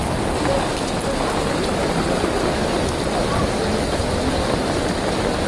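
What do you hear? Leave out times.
Steady rain falling on wet paving.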